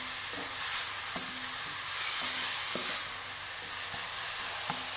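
Chopped onion sizzling in oil in a non-stick wok, with a plastic spatula scraping against the pan now and then as it is stirred. The sizzle eases slightly about three seconds in.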